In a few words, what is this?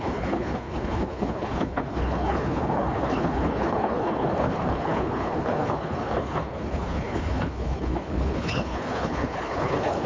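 train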